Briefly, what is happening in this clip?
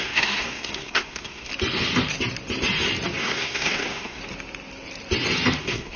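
Sealed plastic bags of popcorn crinkling and rustling as they are handled, in three bouts, over the faint steady hum of the ZV 420C popcorn packing machine running.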